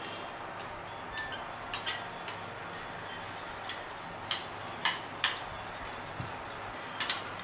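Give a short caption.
Metal forks and spoons scraping and clinking on ceramic dinner plates while eating, in scattered irregular clinks over a steady background hum.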